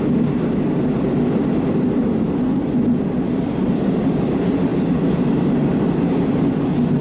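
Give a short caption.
Moscow metro Oka (81-760/761) train running at speed, heard from inside the car: a loud, steady rumble of wheels and running gear.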